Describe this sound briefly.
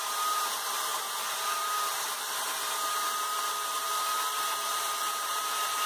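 Electric chainsaw running steadily with a high motor whine as it finishes a cut through a log.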